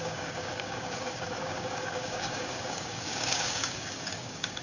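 Spiced water boiling in a stainless steel pot on a gas stove: a steady simmering hiss with a faint hum. About three and a half seconds in there is a brief louder hiss as the tea leaves go in, then a couple of light clicks.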